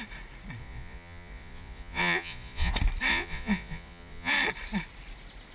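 Short, indistinct shouted calls from people's voices, several in a row, over a steady low rumble of wind on the microphone, with a low thump about two and a half seconds in.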